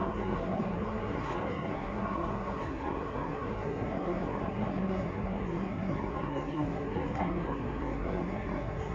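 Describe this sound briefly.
Tobu 10030 series electric train running, heard from inside the car: steady running noise with a motor and gear whine that slowly falls in pitch as the train slows.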